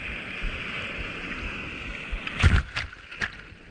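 Whitewater foam fizzing and rushing around a surfboard being paddled through broken waves, with a loud splash about two and a half seconds in and two smaller splashes just after.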